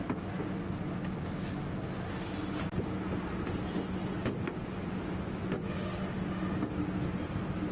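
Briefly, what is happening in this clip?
A steady mechanical hum, with scattered sharp knocks and clicks from a rolling pin and hands working pizza dough on a steel counter.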